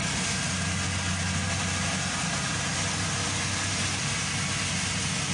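Kubota rice combine harvester running steadily as it cuts and threshes rice, a constant low engine drone.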